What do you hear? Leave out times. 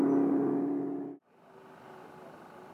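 A land-speed racing motorcycle accelerating hard.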